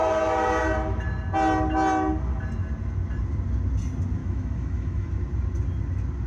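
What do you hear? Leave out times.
Diesel freight locomotive's multi-chime air horn blowing for a grade crossing.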